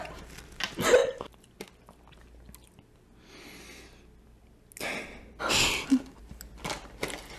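Kohakutou crystal jelly candy being bitten and chewed close to the microphone: a few short crunching bites about halfway through, followed by smaller chewing clicks.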